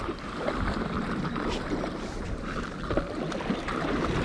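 Hooked trout thrashing and splashing at the water surface while being played on a light spinning rod, an uneven, continuous splashing with scattered small slaps, with some wind on the microphone.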